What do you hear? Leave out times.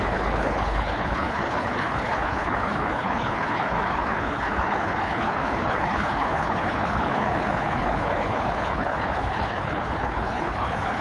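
Steady dual-carriageway traffic noise: tyre roar and engines of cars and lorries passing below.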